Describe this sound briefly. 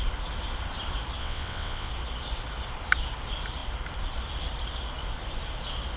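Outdoor background: an uneven low rumble, with faint, short high bird chirps now and then.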